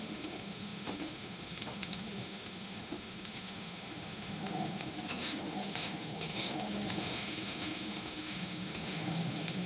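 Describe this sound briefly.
Chopped garlic and onion sizzling steadily in hot mustard oil in a metal kadai.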